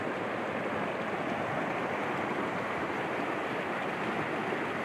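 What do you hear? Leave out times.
Fast, rocky mountain stream rushing over boulders: a steady, even rush of water.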